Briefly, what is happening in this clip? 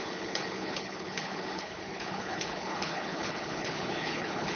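Haosheng HS-1400A roll-to-sheet paper cutting machine running.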